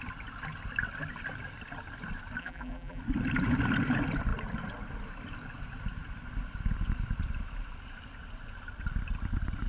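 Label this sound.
scuba bubbles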